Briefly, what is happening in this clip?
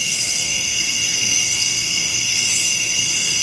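A night chorus of crickets trilling steadily and high, with short, higher-pitched calls of katydids ("cha chas") coming and going at irregular intervals.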